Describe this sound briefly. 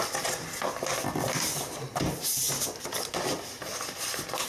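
Sheet of white paper being folded by hand into a paper airplane, the wings being bent back and the creases pressed down. Intermittent rustling and crinkling, with many short clicks and swishes.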